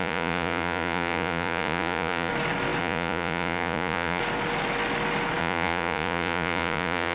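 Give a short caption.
Holtzapffel ornamental turning lathe running, its belt-driven universal cutting frame spinning and cutting a spiked pattern into the work: a steady mechanical hum with a constant whine.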